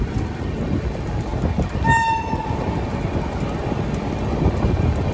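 A moving express train's coach running on the track, a steady rumble and rattle heard from the open coach door. About two seconds in, a short single horn blast lasts under a second.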